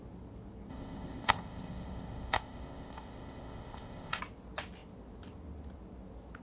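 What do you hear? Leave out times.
Computer mouse clicking.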